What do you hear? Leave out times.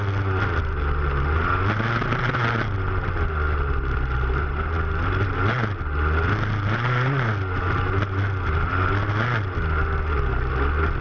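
Dirt bike engine heard close up from the rear fender, revving up and down continuously as the rider works the throttle.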